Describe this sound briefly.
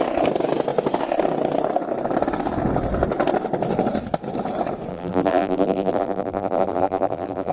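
Skateboard wheels rolling over asphalt and brick paving: a steady rumble with a fast rattle running through it.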